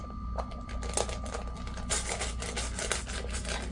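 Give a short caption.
Jindo dog eating dry kibble from a stainless steel bowl: steady irregular crunching and clicking of pellets against teeth and metal, over a low steady hum.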